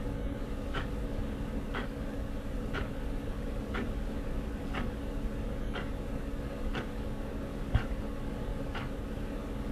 Sound effects > Objects / House appliances
just a clock ticking at home
home, clock, jvd